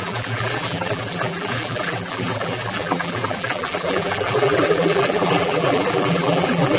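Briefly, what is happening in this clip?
An LG direct-drive front-loading washing machine turning its drum of wet towels: a steady motor hum under the sloshing, flopping and clicking of the tumbling load.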